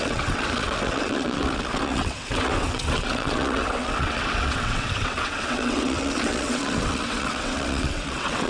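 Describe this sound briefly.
Mountain bike riding down a dirt jump trail: wind buffeting the camera microphone over the rumble of tyres on dirt and the bike's rattle, with brief dips in level now and then.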